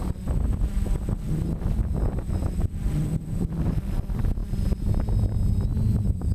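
Quadcopter's electric motors and propellers whirring close to an onboard camera, their pitch shifting as it manoeuvres, over a rumble of wind on the microphone.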